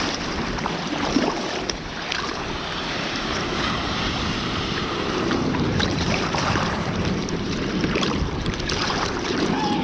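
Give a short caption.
Sea water sloshing and splashing around a bodyboard as the rider paddles through the swell, with wind buffeting the microphone.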